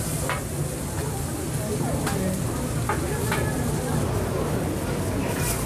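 Korean pancakes (jeon) frying in oil on a flat griddle, a steady loud sizzle, with a few short sharp clicks.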